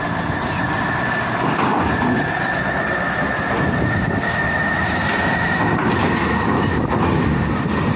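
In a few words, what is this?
truck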